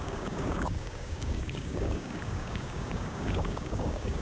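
Storm wind buffeting the microphone in a winter thunderstorm, a heavy steady rumble, with scattered sharp ticks of raindrops striking close by.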